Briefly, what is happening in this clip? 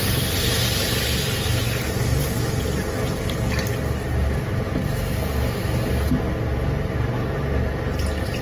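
Chicken pieces sizzling in oil in a nonstick frying pan over a steady low hum.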